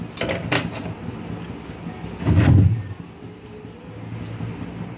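Kitchen handling noises: a few light clicks about half a second in, then one dull thump near the middle, like a cupboard door or utensil being knocked.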